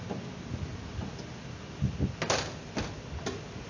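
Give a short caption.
A few sharp clicks and knocks with low thuds in between.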